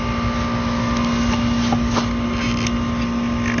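A steady machine hum with a constant low tone, and a few faint clicks of plastic parts being handled.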